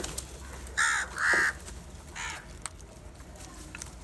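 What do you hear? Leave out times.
Crows cawing: many short, harsh calls, singly and in quick bunches of two or three, over a steady low hum.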